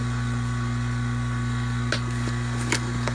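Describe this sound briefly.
Vacuum pump running with a steady electric hum while pulling a deep vacuum on refrigerant manifold gauges.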